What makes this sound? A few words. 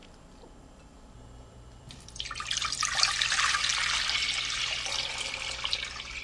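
running water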